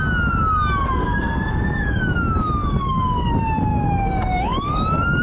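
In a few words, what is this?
siren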